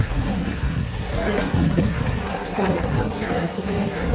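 Mountain bike rolling fast down a dirt singletrack: wind rushing over the camera microphone, the tyres running on dirt and the bike rattling and knocking over small bumps.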